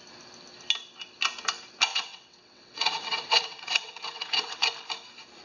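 Screwdriver and small metal engine parts clinking and rattling as they are fitted at a small engine's carburetor: a few separate clicks, then a busier clatter with short metallic rings in the middle of the stretch.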